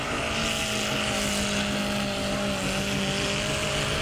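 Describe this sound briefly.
Engine of a small-class pulling tractor running flat out under heavy load while it drags the weight-transfer sled.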